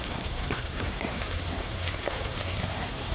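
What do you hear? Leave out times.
Rain falling.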